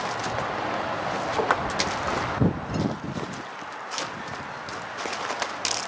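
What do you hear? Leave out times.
Footsteps and scattered light knocks and clicks over a steady outdoor background noise.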